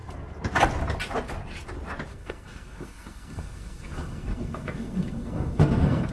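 Passenger train running, heard from inside the carriage: a steady low rumble with scattered knocks and clicks, swelling louder about five and a half seconds in.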